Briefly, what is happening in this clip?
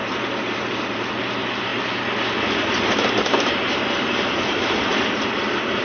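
Hino FB truck driving at road speed.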